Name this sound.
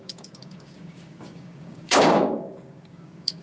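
pistol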